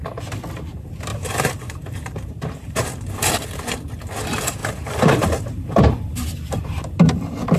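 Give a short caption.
Plastic air intake duct and rubber hose being handled and fitted back onto the engine.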